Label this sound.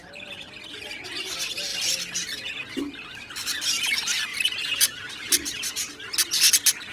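budgie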